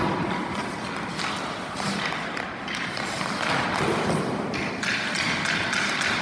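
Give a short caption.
Hockey drill on ice: pucks shot off sticks, blades knocking on the ice and pucks striking goalie pads, with skates scraping, as many sharp knocks and clacks scattered irregularly over a steady rink din.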